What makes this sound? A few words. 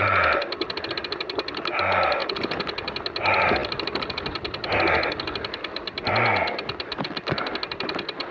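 heavy breathing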